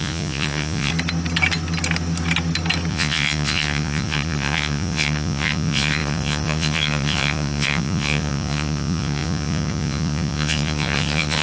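Vehicle engine idling with a steady low hum, overlaid by many light metallic clinks and rattles from trailer hitch hardware and safety chain.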